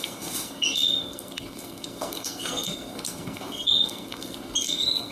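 Capuchin monkey giving short, high, squeaky chirps, about five of them, each rising slightly, roughly one a second, while it eats. A few sharp clicks fall between them.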